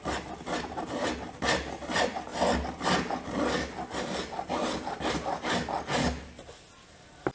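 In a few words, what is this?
router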